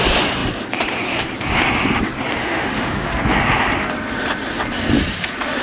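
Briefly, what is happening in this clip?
Footsteps crunching on gravel, with uneven rustle and hiss from a handheld microphone being swung about.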